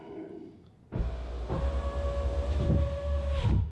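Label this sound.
power window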